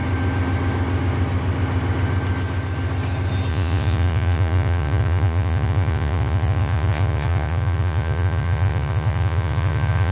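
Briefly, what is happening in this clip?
Diesel freight locomotive running steadily.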